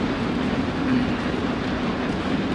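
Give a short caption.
Parliament members thumping their desks in applause, a dense, steady clatter of many hands.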